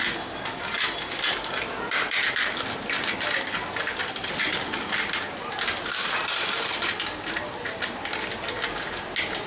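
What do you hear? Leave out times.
Hard plastic toys being picked up and handled: an irregular run of clicks, taps and light rattles.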